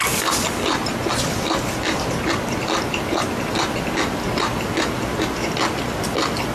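A person chewing a mouthful of food close to the microphone: a short, moist click roughly two and a half times a second, in an even rhythm.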